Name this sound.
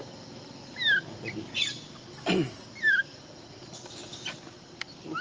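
animal calls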